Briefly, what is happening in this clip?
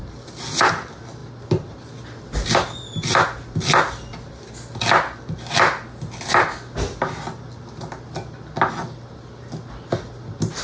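Chef's knife chopping ginger and onion on a wooden cutting board.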